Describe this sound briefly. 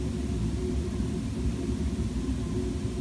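A steady low rumble of background noise, with no distinct events.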